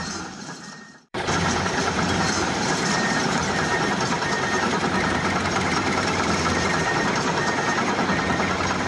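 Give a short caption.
Heavy engine sound running steadily, with a strong low rumble and a faint high tone coming and going.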